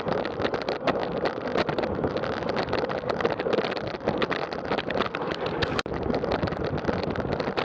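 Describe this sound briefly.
Steady rushing wind and road noise from riding, buffeting the action camera's microphone with constant crackle.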